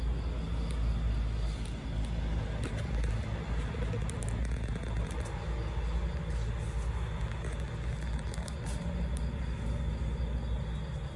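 A steady, uneven low rumble with a few faint scattered clicks.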